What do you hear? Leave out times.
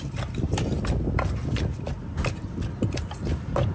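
Kitchen utensils clicking and scraping irregularly against a bowl or mortar as a salad is mixed, over a steady low rumble.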